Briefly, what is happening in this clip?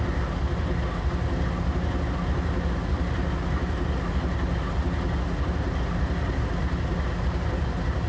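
GE diesel locomotive idling at a standstill, a loud, steady, unchanging engine drone.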